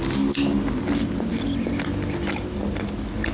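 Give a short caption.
Close-up chewing of a mouthful of toasted bread topped with grated ham.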